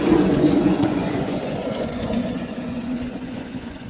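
The motor of a small ride-on miniature railway locomotive running as it pulls away along the track. Its pitch drops a little and the sound steadily fades as it moves off.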